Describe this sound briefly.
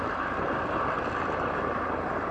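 Freight train rolling past: a steady rumble of cars and wheels.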